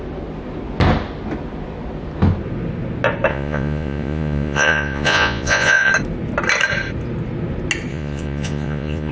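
Two dull knocks, then ice cubes dropped from an ice cube tray into a drinking glass, clinking and ringing one after another, with a few more scattered clinks later on.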